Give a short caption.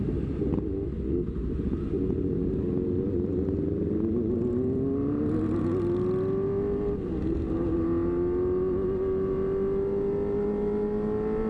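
Motorcycle engine under way.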